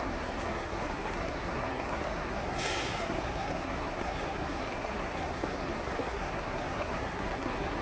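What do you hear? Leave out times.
Diesel locomotive engine running steadily in the distance, its level not changing.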